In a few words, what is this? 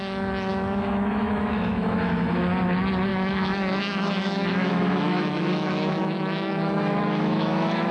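race car engine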